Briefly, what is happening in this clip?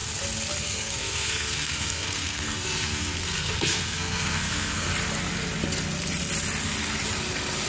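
Chopped sausage, meatballs and egg stir-frying in a metal wok, sizzling steadily while a metal spatula stirs and scrapes against the pan.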